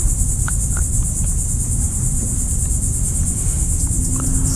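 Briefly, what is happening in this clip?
Steady, unbroken high-pitched chorus of insects, with a few faint knocks and rustles scattered through it.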